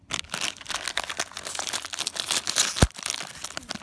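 A foil snack bag of Andy Capp's Cheddar Fries crinkling loudly as it is pulled and torn open, with one sharp pop about three seconds in.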